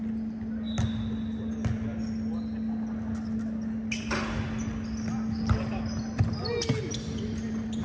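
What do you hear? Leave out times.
Basketball game on a hardwood gym floor: a ball bouncing, short high sneaker squeaks and indistinct voices in a large echoing hall, over a steady low hum.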